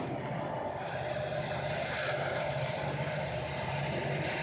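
Steady mechanical rumble of a passing vehicle.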